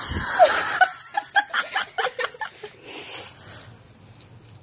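A person laughing in quick breathy bursts, after a low thump and rustle at the start; the laughter fades out about three and a half seconds in.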